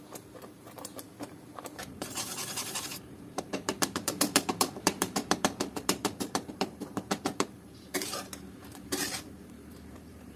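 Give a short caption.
A metal kadhai and utensil being handled.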